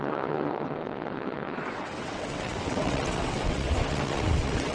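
AH-64 Apache helicopter running on the ground with its rotors turning: a steady engine and rotor drone. About two seconds in, the sound changes to a rougher low rumble with wind buffeting the microphone.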